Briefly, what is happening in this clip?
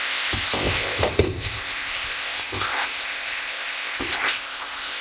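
Pork pieces and diced bell peppers sizzling in a hot pan as they are stir-fried, with a steady frying hiss and scattered sharp clicks and scrapes of a slotted spatula against the pan.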